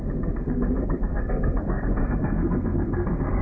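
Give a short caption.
Two all-metal Beyblade spinning tops whirring on a plastic stadium floor, with a steady, rapid rattle as they stay pressed together and grind against each other, slowly growing a little louder.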